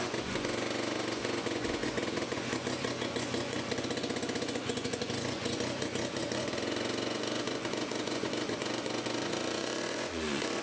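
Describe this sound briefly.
1975 KC27 294cc rotary motorcycle engine running on a stand.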